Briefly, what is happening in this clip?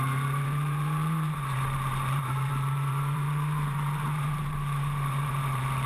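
Motorcycle engine heard from the saddle, accelerating through the gears.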